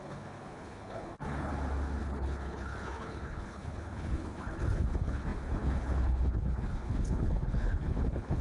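Air from a pedestal fan buffeting the camera microphone: a low, gusty rumble that steps up about one and a half seconds in and grows louder and more uneven in the second half.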